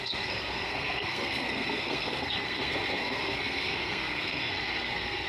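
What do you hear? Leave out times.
Bush ambience.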